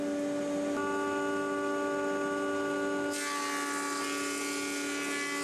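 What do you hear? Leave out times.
Elektra Beckum HC 314 G planer-thicknesser running with a steady, loud whine as boards are fed through and planed.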